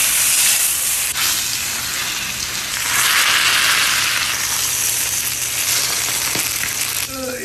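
Sous-vide prime rib roast searing in hot oil in a cast iron skillet, sizzling steadily, louder for a moment about two and a half seconds in and fading near the end.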